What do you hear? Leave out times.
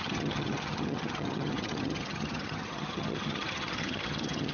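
Waves breaking and washing up a beach, a steady rushing noise.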